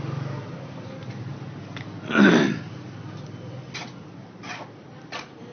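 A person's short, loud throat sound about two seconds in, followed by three brief knocks a little over half a second apart.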